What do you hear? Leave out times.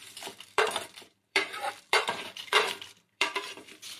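Steel spoon scraping and clinking against a plate and pan as dry whole spices are pushed off into the pan, in a quick run of sharp scrapes.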